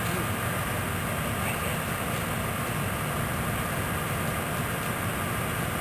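Steady low rumbling background noise with no clear single source.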